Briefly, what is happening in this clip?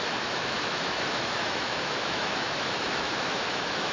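Fast-flowing water rushing steadily, an even, unchanging wash of noise with no breaks.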